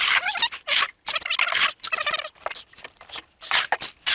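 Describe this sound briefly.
A plastic scoop scraping along the bottom of a small dinghy's hull as water is bailed out, in quick, irregular scrapes and scoops.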